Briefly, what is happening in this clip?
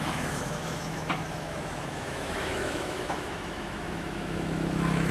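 Sumitomo 265 hydraulic excavator's diesel engine running under working load, with a few faint knocks.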